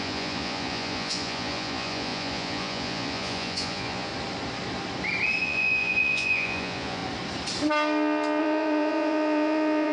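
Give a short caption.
Diesel locomotive (CC 203 class, a GE U20C) sounding its horn.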